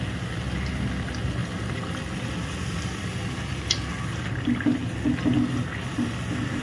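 Rice-flour and palm-jaggery batter deep-frying in hot coconut oil, the oil bubbling and sizzling steadily, with a single light tick about three and a half seconds in.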